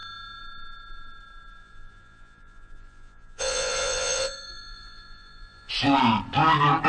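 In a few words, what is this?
telephone bell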